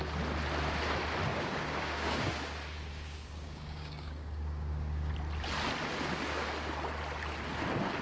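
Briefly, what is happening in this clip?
Small sea waves washing up a sandy beach and drawing back.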